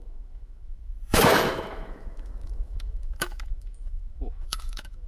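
A single shotgun blast from a Savage Stevens 94 single-shot break-action shotgun with a cut-down barrel, firing a birdshot shell about a second in, with a short echo tail. Two sharp metallic clicks follow as the action is opened and the spent shell is handled.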